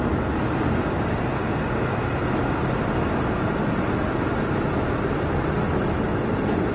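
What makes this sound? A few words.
ambient rumble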